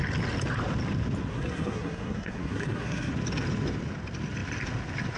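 Wind buffeting the microphone and mountain bike tyres rolling over gravel and dirt at speed, with small scattered rattles and clicks from the bike and stones. The noise eases off near the end as the bike slows.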